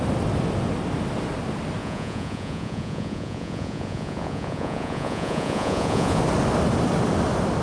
Waves, Rolling stones
Zoom H2n MS+XY
Daren Township, Taitung County, Taiwan, 23 April 2018, 14:43